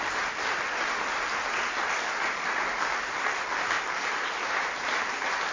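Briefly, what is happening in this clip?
A moment of silence.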